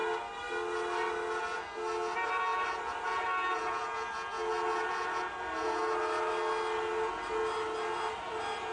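Traffic jam with car horns honking over one another: long and short blasts at several different pitches, starting and stopping, over a constant background of traffic noise.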